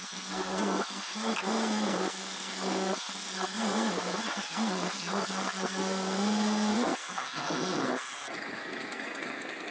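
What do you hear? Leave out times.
Carelift ZoomBoom telescoping forklift's engine running with a steady drone that briefly rises in pitch a few times while the boom pushes a hay block into a trailer.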